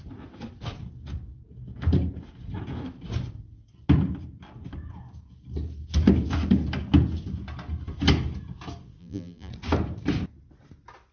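Plastic refrigerator door shelves and bins being unclipped and handled: irregular clacks, knocks and clattering of plastic, with the sharpest knocks about four, six and eight seconds in.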